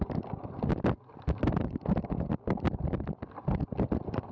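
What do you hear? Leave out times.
Cyclocross bike ridden fast over bumpy grass: a dense, irregular clatter of knocks and rattles with wind buffeting the microphone.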